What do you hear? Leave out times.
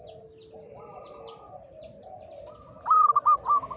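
Male zebra dove (perkutut) in breeding condition cooing.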